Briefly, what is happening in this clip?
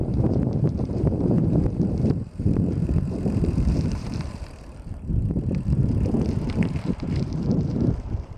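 Wind rushing over the microphone of a camera riding on a moving bicycle, with tyre noise on rough asphalt.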